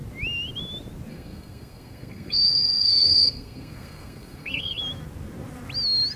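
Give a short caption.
Sheepdog handler's whistle commands to a working Border Collie.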